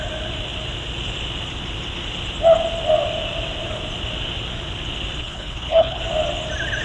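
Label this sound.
animal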